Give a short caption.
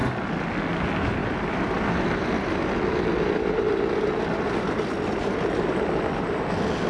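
Opicina tramcar running steadily along its cable-assisted section, steel wheels rumbling on the rails.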